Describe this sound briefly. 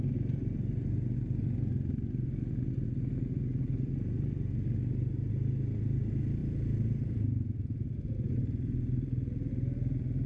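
ATV engine running steadily under way on a dirt trail, its pitch shifting up and down a little as the throttle changes.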